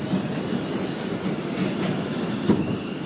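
Inside an R32 subway car running over the bridge: a steady rumble of steel wheels on the rails, with one sharp clack about two and a half seconds in. A faint high whine comes in partway through.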